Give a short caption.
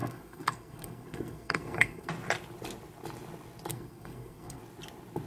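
Spoon stirring chunks of zucchini and onion in a steel pot of water.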